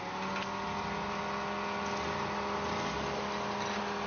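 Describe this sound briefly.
UAZ-469 off-road engine revving hard and held at high revs under load, its pitch steady and sagging a little as it climbs.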